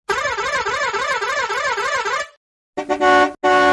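A horn with a warbling, up-and-down pitch sounds for about two seconds. After a short gap a car horn honks twice in quick succession.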